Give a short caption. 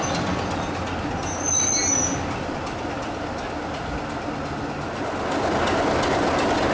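BR Class 27 diesel locomotive's Sulzer engine running steadily at low revs, a constant low drone.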